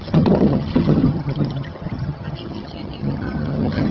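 Plastic sit-on-top kayak being slid off a floating dock into the water: a sudden hollow knock about a third of a second in, then a second or so of bumping and scraping of the hull against the dock, quieter after that.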